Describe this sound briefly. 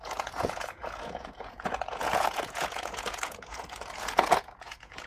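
Foil blind-bag packet crinkling and crackling as it is pulled out of a cardboard box and torn open by hand.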